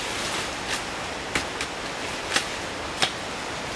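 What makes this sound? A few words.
noise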